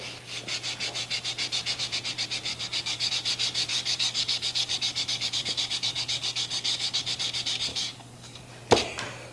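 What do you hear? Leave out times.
Hand-sanding a small piece of wood on a sheet of sandpaper.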